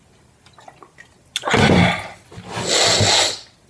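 A man coming up for air after a long swig from a plastic bottle: a short, loud voiced gasp about halfway through, then a long breathy exhale lasting about a second.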